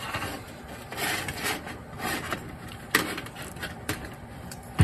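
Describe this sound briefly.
Handling noise from a Honda GL1500 Gold Wing carburetor and small parts on a metal parts tray: rubbing and scraping as the carburetor is picked up and turned over.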